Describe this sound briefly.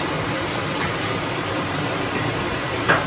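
A metal spoon clinking against a small glass bowl while mustard seeds are spooned out.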